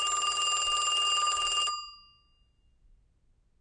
Phone Ringing #4
phone, ring, noise, ringing